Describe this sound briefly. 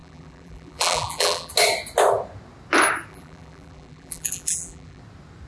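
Soft-face hammer knocking a bolt through a motor mount and its washers: one strike.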